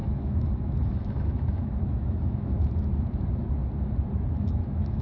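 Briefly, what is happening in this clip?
Steady low rumble of engine and tyre noise heard from inside a highway coach cruising at speed, with a few faint clicks.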